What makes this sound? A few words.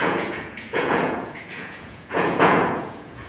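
thuds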